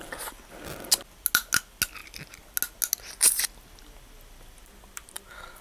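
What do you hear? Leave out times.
Someone eating crab.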